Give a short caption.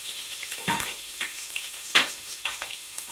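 Chopped garlic, onion and green chillies frying in hot oil in a nonstick pan: a steady sizzle with frequent small crackles and pops, a few of them sharper.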